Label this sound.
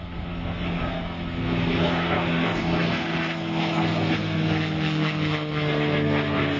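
aircraft engine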